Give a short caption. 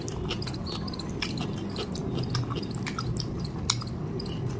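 Close-miked eating of rice and chicken curry by hand: chewing and wet lip-smacking, with many small sharp mouth clicks, over a steady low hum.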